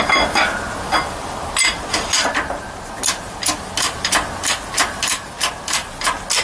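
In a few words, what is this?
hydraulic press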